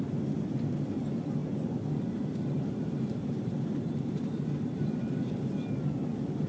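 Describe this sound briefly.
A jet airliner's engines at takeoff power, heard from inside the cabin as a steady, even low roar during lift-off and the initial climb.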